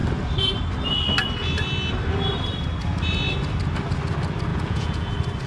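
Steady street-traffic rumble with short, high vehicle horn toots repeating from about a half to three and a half seconds in, and a few sharp clicks.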